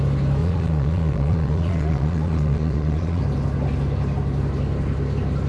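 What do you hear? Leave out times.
Aquarium pump running with a steady low hum, with water moving through the tank.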